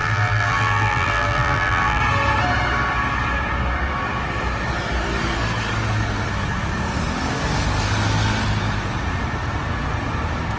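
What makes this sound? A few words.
police siren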